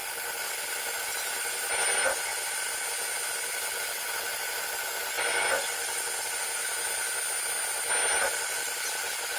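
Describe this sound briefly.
CNC lathe running a roughing cycle on a metal bar: a steady whine of spindle and cutting tool.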